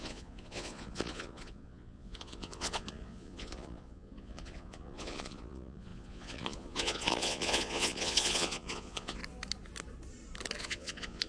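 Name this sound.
plastic bag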